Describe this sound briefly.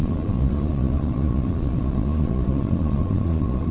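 Jet airliner cabin noise heard from a window seat beside the turbofan engine while the plane descends to land: a steady low rumble with a thin, steady whine above it.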